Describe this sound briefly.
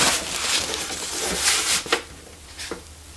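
Plastic packing wrap rustling and crinkling as a boxed cassette deck is pulled out of it.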